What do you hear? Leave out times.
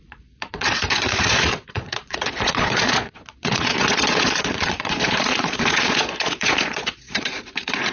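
Packaging handled up close: paper and plastic bags and tissue paper rustling and crinkling, with dense crackles and light taps. It comes in short takes that stop and start abruptly.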